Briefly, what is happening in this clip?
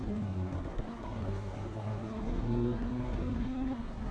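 City road traffic, with a vehicle engine's drone wavering in pitch over the roar.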